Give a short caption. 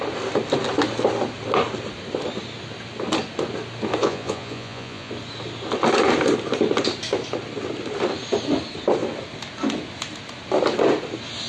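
Hands handling a vinyl toy figure in its packaging: irregular rustling, scraping and light knocks of the figure against a clear plastic tray and cardboard.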